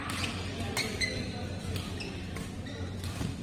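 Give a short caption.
Doubles badminton rally: a string of sharp racket strikes on the shuttlecock, mixed with short high squeaks of court shoes and shuffling feet on the court floor.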